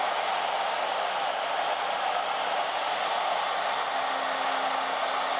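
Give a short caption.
Festool Shaper Origin handheld CNC router cutting wood, its spindle and dust extraction running steadily.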